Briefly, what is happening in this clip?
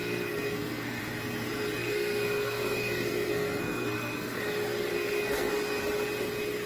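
Upright vacuum cleaner running and being pushed back and forth over carpet, a steady motor whine over rushing air. The level swells and dips gently with the strokes as it picks up dry soil, the dry-vacuuming pass before hot-water extraction.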